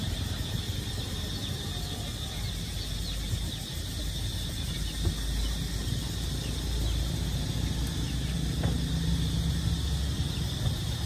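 Outdoor street ambience: a steady low rumble of passing traffic that grows a little louder for a few seconds from about five and a half seconds in, over a constant high, thin hum.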